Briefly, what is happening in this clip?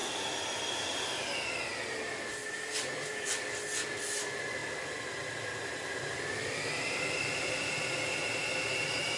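Samsung VW17H9090HC (VW9000) bagless canister vacuum cleaner running, its motor whine dropping in pitch, rising, dropping and rising again.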